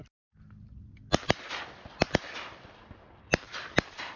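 Shotgun shots during a duck hunt: six sharp reports over about three seconds, the first four in two quick pairs, each followed by a short echo.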